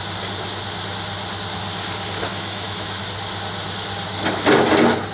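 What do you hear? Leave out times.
French fries sizzling in the oil of a commercial electric deep fryer over a steady low hum, with repeated sharp metallic clinks.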